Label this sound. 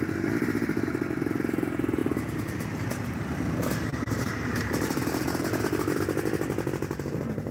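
motorcycle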